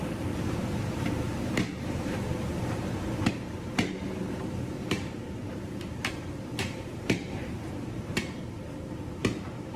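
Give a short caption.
Long steel spatula knocking and scraping against a large wok as vegetables and noodles are stir-fried: a couple of knocks early on.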